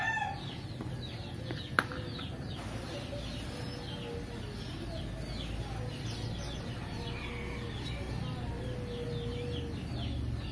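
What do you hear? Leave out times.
Background bird calls.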